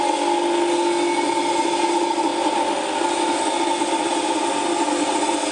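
Large stainless-steel commercial juice-making blender running, its motor giving a steady, even whine at a constant pitch over a rushing noise, with no change in speed.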